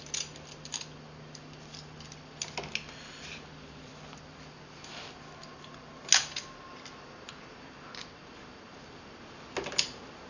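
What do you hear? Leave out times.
Utility knife trimming the edge of stitched leather: scattered small clicks and scrapes of blade and hands on the leather and bench, with a few sharper clicks.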